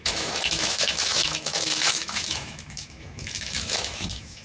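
Clear plastic toy packaging crinkling and rustling in irregular bursts as it is handled and folded closed, busiest in the first couple of seconds.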